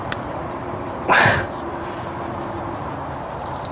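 One short vocal sound with a falling pitch, about one and a half seconds in, over faint outdoor background.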